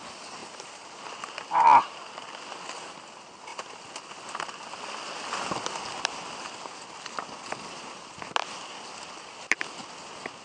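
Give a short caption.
Footsteps going down a dry dirt trail and leaves and branches brushing past, with scattered twig snaps and leaf crackles.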